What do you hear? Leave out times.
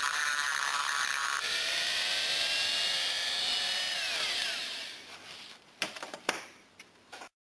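Dremel-type rotary tool with a carbide bit grinding the aluminium transfer port of a Yamaha Blaster two-stroke cylinder, a steady high whine.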